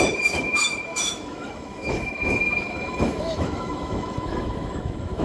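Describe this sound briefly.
Island Line Class 484 electric train pulling in past at low speed, growing louder as it comes alongside.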